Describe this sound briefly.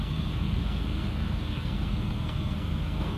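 Steady low rumble of MRAP armored trucks' diesel engines as they drive, with a faint hiss over it.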